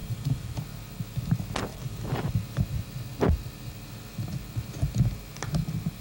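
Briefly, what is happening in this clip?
Handling noise: irregular low thumps, with three sharp clicks and a faint steady hum underneath.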